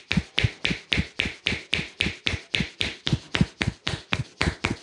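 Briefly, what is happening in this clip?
Percussive massage.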